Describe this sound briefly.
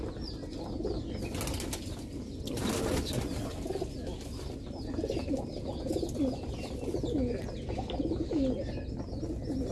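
Domestic pigeons feeding.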